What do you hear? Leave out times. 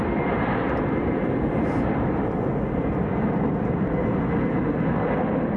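Heavy wide-body cargo jet's engines at takeoff thrust: a loud, steady jet roar.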